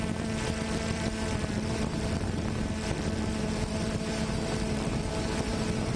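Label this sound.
aircraft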